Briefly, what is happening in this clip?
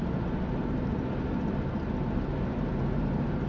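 Steady drone of a car's engine and tyres on the road, heard from inside the cabin while driving at a constant speed.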